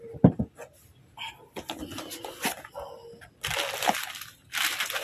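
Two sharp knocks near the start as a metal guitar effects pedal is set down on a hard surface. From a little past halfway, plastic wrapping crinkles steadily as an item is unwrapped.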